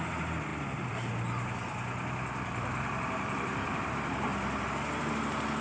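Heavy diesel truck engine running at low revs close by as the truck moves slowly, a steady low drone that rises and falls a little in pitch.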